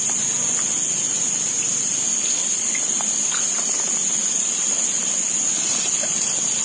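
Insects droning in a steady, unbroken high-pitched tone, with a few faint ticks.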